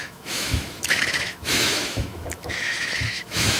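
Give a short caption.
A man breathing out heavily close to a studio microphone.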